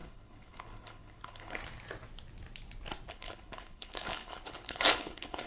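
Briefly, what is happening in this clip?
A trading-card pack wrapper being torn open and crinkled by hand, in a run of crackles.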